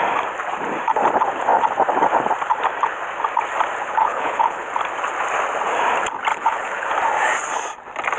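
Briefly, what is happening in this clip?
Close handling noises of gloved hands working a freshly caught fish, with rustling of rain gear and many short clicks and taps.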